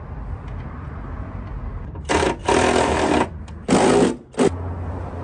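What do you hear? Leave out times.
A cordless drill runs in two short bursts, driving screws into a battery hold-down bracket.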